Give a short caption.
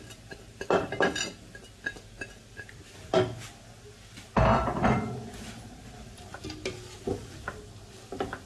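A spatula stirring food in a wok, with sharp knocks and scrapes against the pan at irregular intervals and a faint sizzle from the low heat.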